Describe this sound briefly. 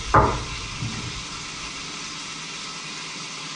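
A few thuds and two sharp knocks of cookware being handled at a stove.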